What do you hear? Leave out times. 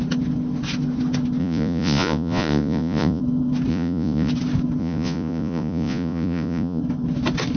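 A few light clicks and knocks as a hand handles a kitchen cabinet's black plastic adjustable leg, in two short clusters.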